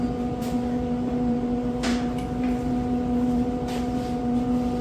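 A steady electrical hum, with three short clicks or knocks of metal being handled.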